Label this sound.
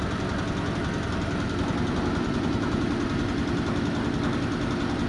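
diesel engine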